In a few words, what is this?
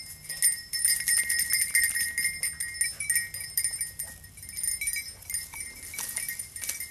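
dog bell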